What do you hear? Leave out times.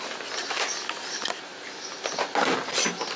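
A cardboard toy box with plastic blister packaging being handled and opened by hand: irregular rustling, scraping and crinkling, with a few sharper knocks of the box against a hard plastic surface.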